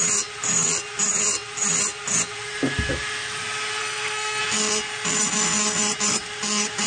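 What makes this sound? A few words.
rotary grinder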